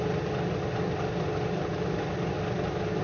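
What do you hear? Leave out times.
Clean-bench blower fan running with a steady, unchanging hum.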